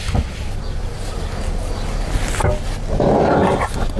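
Cloth rubbing against a glass jar, with a few short knocks from handling the jar and a louder rough rubbing burst near the end.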